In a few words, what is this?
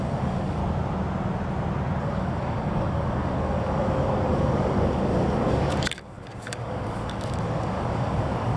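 ambient noise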